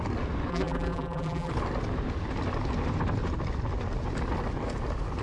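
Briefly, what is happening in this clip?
GT Force Carbon Elite mountain bike riding fast over forest singletrack: tyre and trail rumble with wind on the camera microphone, broken by sharp knocks and rattles as it hits roots and bumps.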